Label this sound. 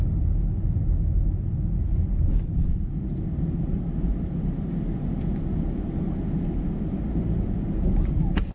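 car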